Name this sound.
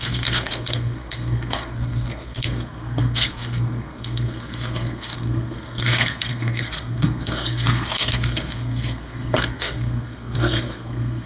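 card pack wrapper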